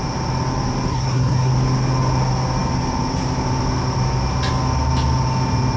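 Steady room hum with a low drone and a faint high whine, with a few faint clicks in the second half.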